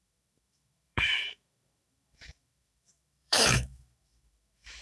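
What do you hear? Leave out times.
A person's sneezes and coughs: about six short, loud bursts of breath.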